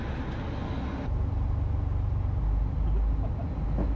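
Steady low rumble of a charter fishing boat's engines running. About a second in the sound changes abruptly, becoming deeper and louder.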